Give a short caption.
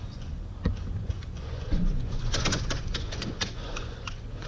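Airsoft gunfire: scattered sharp snaps over a steady low rumble.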